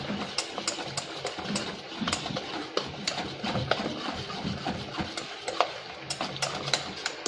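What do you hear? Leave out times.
Wire whisk beating thick gram-flour batter in a stainless steel bowl.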